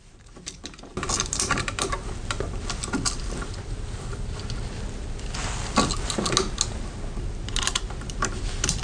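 Light clicks and metallic rattling from a single-pole light switch and stiff copper wires being handled, with looped wire ends being hooked onto the switch's terminal screws. A steady low background noise comes in about half a second in.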